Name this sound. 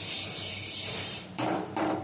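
seeds in pan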